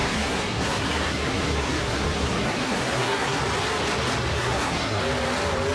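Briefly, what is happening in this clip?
Several monster truck engines running loud as the trucks drive around the arena floor, their pitch rising and falling.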